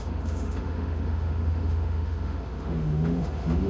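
A steady low mechanical hum, like a heater or motor running in the room. Near the end a short wordless voice sound comes twice, like someone humming.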